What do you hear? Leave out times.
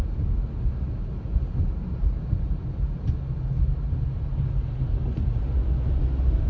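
Steady low rumble of a car driving along a city street.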